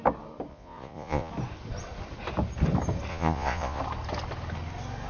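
Longtail boat's engine starting about a second in and then running steadily, with scattered knocks and a few short high squeaks around the middle.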